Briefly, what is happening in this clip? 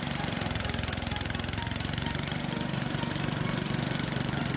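Engine of a portable rice thresher running steadily, with a fast, even beat.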